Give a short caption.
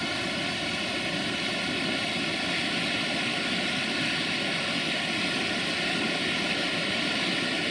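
Waterfall.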